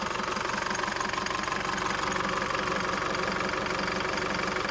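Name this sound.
diesel engine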